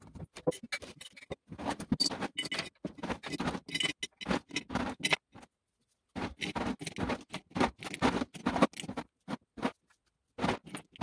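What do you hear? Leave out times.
Hard candies clattering and clicking as handfuls are scooped from a metal tin and dropped into glass mason jars, in quick rattling runs with a few short breaks.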